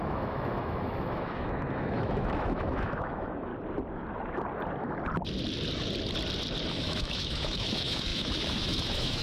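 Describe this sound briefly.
Ocean water and wind rushing over the camera's microphone while surfing: a loud, even roar.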